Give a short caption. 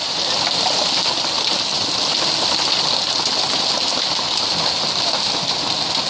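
Hail falling steadily on a brick-paver patio and lawn: a dense hiss of countless small impacts, with a few sharper ticks standing out.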